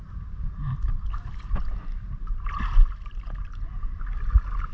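Shallow seawater sloshing and splashing as a scoop net and hands move through it, with low rumbling and knocks on the microphone. A louder splash comes about three seconds in.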